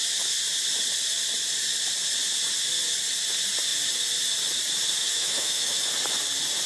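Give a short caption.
Steady, high-pitched insect chorus droning without a break.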